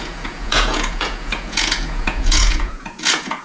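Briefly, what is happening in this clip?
Irregular clicks and knocks of hand tools and metal intake hardware being handled while a clamp and bolt are fitted on an aftermarket intake tube in the engine bay.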